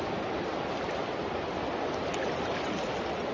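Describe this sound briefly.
River water flowing steadily.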